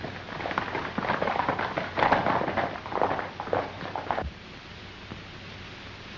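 Horses galloping off: a busy, uneven clatter of hoofbeats that cuts off suddenly about four and a half seconds in, leaving the steady hiss of an old film soundtrack.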